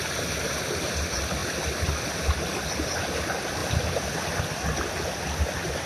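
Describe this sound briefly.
Small stream rushing and splashing over a low step and stony riffles, a steady water noise. Wind buffets the microphone in irregular low thumps.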